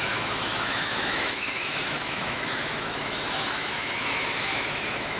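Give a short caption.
Several 1/10-scale electric RC sprint cars racing on a dirt oval.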